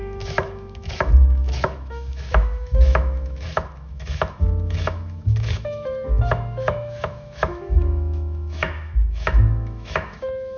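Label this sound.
knife chopping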